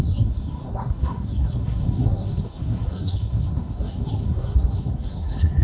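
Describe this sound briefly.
Small birds chirping.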